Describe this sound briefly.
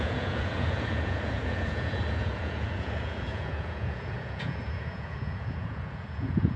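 Hopper cars of a loaded stone freight train rolling past, their steel wheels rumbling on the rails. The rumble slowly fades as the last cars pass and roll away.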